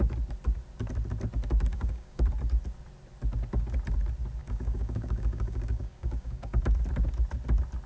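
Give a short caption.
Typing on a computer keyboard: quick runs of keystrokes with short pauses between them, as a commit command and its message are typed out.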